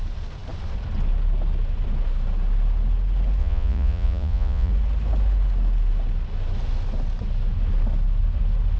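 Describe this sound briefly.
Inside a Peugeot 406 saloon's cabin while driving through heavy rain: a steady low rumble of road and engine noise under a constant hiss of rain on the car.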